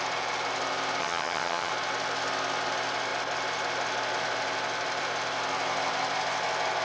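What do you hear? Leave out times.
Film projector running steadily, its mechanism clattering with a constant hum, the noise of old home-movie film being played back.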